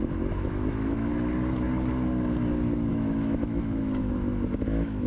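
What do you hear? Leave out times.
Single-cylinder two-stroke engine of a GasGas TXT 250 trials bike under way, its pitch rising and falling with the throttle.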